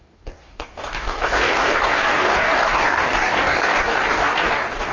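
Audience applause: a couple of lone claps about half a second in, swelling within a second into steady clapping that thins out near the end.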